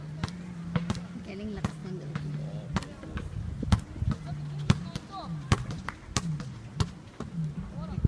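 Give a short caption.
Basketballs bouncing on an outdoor hard court: sharp, separate bounces at an irregular pace, with faint voices in the background.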